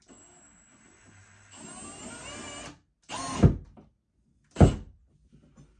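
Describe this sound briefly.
A metal closet-rod bracket being handled and fixed to a drywall wall: scattered knocks and clicks, three of them sharp and loud.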